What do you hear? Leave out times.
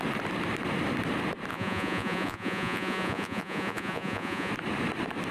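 Godafoss waterfall: the steady rushing roar of the falls, with wind buffeting the microphone in short gusts and clicks.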